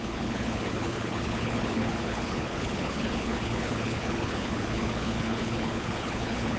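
R160B subway train standing at the platform with its doors open: a steady hiss of the car's air-conditioning and equipment running, with a faint low hum under it.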